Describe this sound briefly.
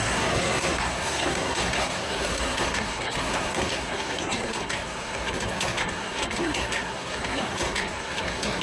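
Shrink-wrap packaging machinery running: the infeed conveyor and film side-sealer clatter with frequent sharp clicks and knocks.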